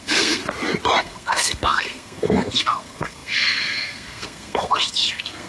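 A man whispering close to the microphone, with a few sharp clicks between phrases and a drawn-out hiss about three seconds in.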